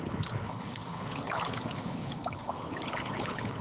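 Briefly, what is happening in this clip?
Sit-on-top kayak being pushed off and paddled: water splashing and trickling around the paddle and hull.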